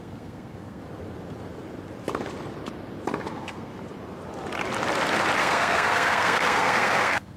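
Tennis ball struck hard by racquets twice, about a second apart, with a couple of fainter ticks between and after, over a low crowd hum in a large stadium. Then the crowd applauds, swelling for a few seconds before cutting off abruptly near the end.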